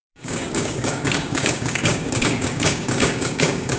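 Steady rhythmic percussive beats, about four a second, over a continuous background of hall noise, starting a moment in.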